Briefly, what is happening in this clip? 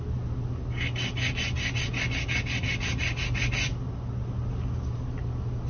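A 240-grit strip on a metal nail file rasping against a cured rubber-base gel nail on a practice thumb.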